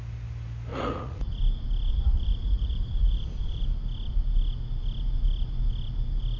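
A breath or sigh about half a second in, then crickets chirping steadily, about two chirps a second, over a low steady hum.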